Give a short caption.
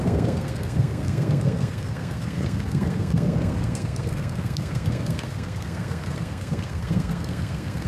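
Steady rain falling on foliage.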